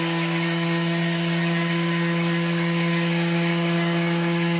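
Thermomix running at its top speed (speed 10), milling raw sugar into icing sugar: a steady motor whine at constant pitch over a hiss.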